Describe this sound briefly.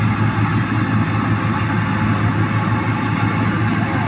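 New Holland 1545 combine harvester running steadily while it cuts and threshes rice, its diesel engine and threshing machinery making a continuous low hum.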